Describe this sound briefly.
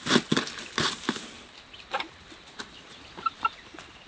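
A flock of young chickens clucking and shuffling in a coop.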